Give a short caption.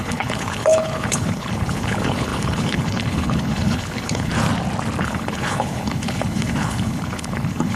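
Black-bean sauce cooking on a cast-iron cauldron-lid griddle, with water pouring from a hose into the hot pan over a steady low rumble.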